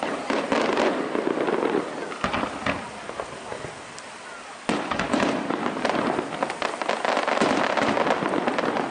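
Aerial fireworks going off: a dense run of sharp bangs and crackling bursts that thins out about three to four seconds in. A sudden loud report just before five seconds starts another thick stretch of crackling reports.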